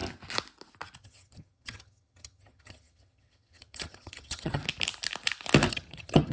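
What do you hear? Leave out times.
Clear plastic shrink wrap being torn and crinkled off a card case's retail box.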